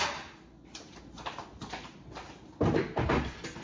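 Kitchen handling noises: a short hissing rush about a third of half a second in that fades over a second, then a cluster of heavy knocks and clatter about three seconds in.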